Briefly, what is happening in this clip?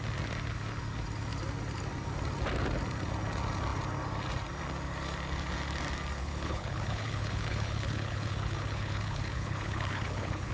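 Suzuki GS150 single-cylinder motorcycle engine running under way.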